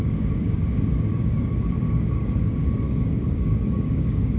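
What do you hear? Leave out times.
Steady cabin noise of a jet airliner on its landing approach: engine and airflow rumble heard through the fuselage.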